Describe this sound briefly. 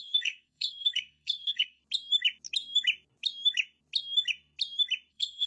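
Prenjak, a small prinia-type songbird, calling over and over.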